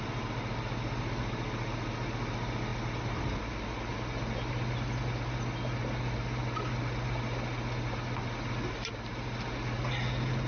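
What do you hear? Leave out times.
Steady low hum of a car's engine idling, heard inside the cabin.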